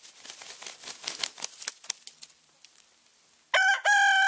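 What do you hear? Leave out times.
A rooster crowing: a brief opening note.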